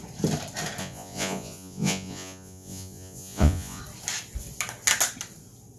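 Kitchen handling sounds: a metal spoon and a plate clattering as food is served. There is a deep knock about three and a half seconds in and a quick run of sharp clinks a second later.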